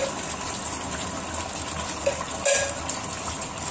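Metal spoon clinking against metal: one sharp clink with a brief ring about two-thirds of the way in, and a smaller one at the start, as coconut milk is scraped from a can over a pot of fish. A low steady hiss lies underneath.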